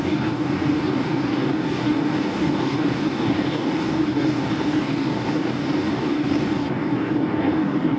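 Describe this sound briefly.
Steady cabin noise of a Boeing 757 in flight, heard from a window seat over the wing: its Rolls-Royce engines and the airflow give a constant low hum under a hiss.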